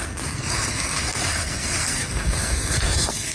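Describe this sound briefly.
Rustling and light knocks of food and wicker baskets being handled and set down on a wooden table, with a few sharp clicks scattered through.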